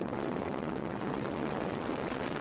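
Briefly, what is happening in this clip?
Strong wind buffeting the microphone: a loud, steady, rumbling wind noise.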